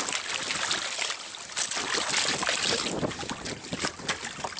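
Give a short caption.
Wind buffeting the microphone and water sloshing and splashing against a sailing kayak's hull on choppy sea, swelling and dropping unevenly.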